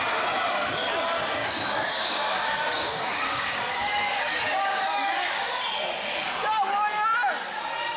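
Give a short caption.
A basketball dribbled on a hardwood gym floor during live play, under the overlapping chatter and calls of spectators and players, all echoing in a large gymnasium.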